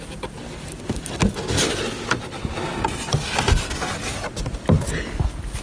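Cardboard cake box being handled and its lid opened: scattered taps, rubbing and scraping of cardboard, with the sharpest knock about four and a half seconds in.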